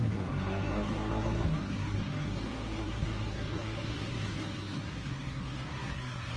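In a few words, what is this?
dirt bike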